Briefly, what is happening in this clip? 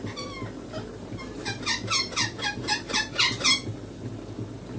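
A small animal's call.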